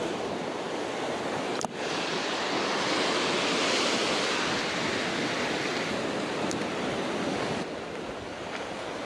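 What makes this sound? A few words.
ocean waves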